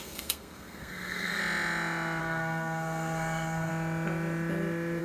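A few sharp clicks as a small plastic cosmetic jar is handled, then a steady electrical hum with a low tone and overtones fades in about half a second in and holds.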